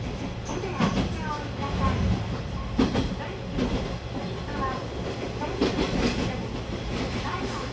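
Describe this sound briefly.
KiHa 120 diesel railcar running along the line: a steady low engine drone with repeated clicks and knocks of the wheels over rail joints.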